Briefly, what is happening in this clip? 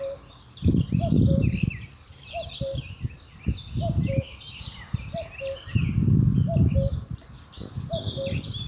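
Birds chirping and twittering throughout, over a faint regular two-note pulse.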